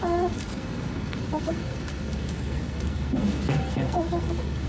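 Domestic hens clucking as they feed: a few short, separate clucks. A couple of sharp knocks about three and a half to four seconds in are the loudest sounds.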